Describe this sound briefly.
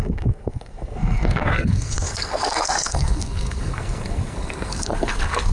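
Water splashing and sloshing close around a waterproof camera at the water's surface as a person moves through a canal with a long-handled litter grabber, in irregular splashes.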